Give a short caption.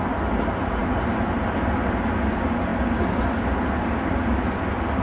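Class 66 diesel-electric locomotive's two-stroke V12 engine running as it hauls a train of loaded timber wagons, with a steady low rumble.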